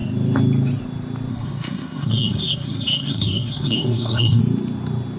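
A hand scraping and digging in loose soil at a burrow entrance, a low uneven rustle with a few sharp clicks of dirt and twigs. In the middle a bird gives a quick series of about ten short, falling chirps.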